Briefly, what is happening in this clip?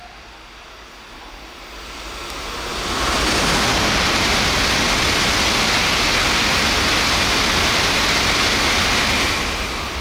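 N700-series Shinkansen passing through at high speed.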